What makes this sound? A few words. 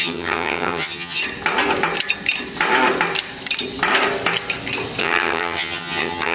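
metal clanking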